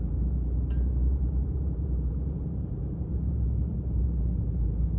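A vehicle driving slowly on asphalt, heard from inside the cabin: a steady low rumble of engine and tyres. A single sharp click comes about a second in.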